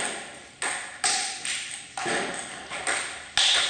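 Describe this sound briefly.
Table tennis balls clicking off bats and tables, many quick hits at an uneven pace from several rallies at once, each click ringing briefly in the echoing hall.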